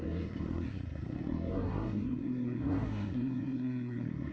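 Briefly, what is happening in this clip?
Honda CRF250 Rally's single-cylinder engine, fitted with an FMF PowerCore 4 exhaust, running under throttle on a dirt trail. The revs rise and fall several times as the throttle is worked.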